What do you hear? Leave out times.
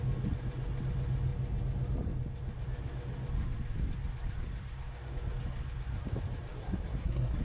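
Vintage Willys wagon's engine idling with a steady low rumble, with a few faint knocks.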